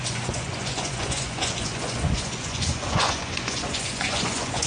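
Light rain pattering steadily, with scattered drips ticking on hard surfaces.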